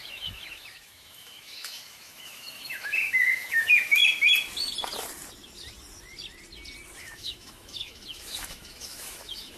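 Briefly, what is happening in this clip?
Birds singing and chirping outdoors.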